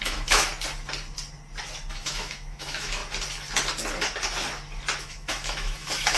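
A sealed MRE snack pouch being torn open and handled by hand: irregular crinkling and rustling of the packaging, with two louder crackles, one about half a second in and one near the end.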